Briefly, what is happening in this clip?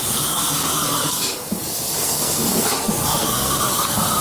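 Steam hissing from the LMS Coronation Class steam locomotive 46233 'Duchess of Sutherland' as it rolls slowly past.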